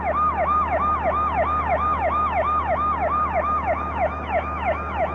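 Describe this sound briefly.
Police siren in fast yelp mode.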